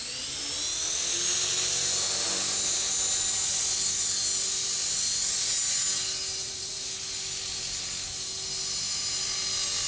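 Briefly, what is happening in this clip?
Tarot 450 Pro electric RC helicopter spooling up.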